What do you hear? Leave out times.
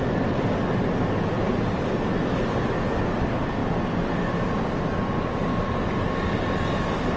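Steady low rumble of ship machinery, with a faint steady hum running through it.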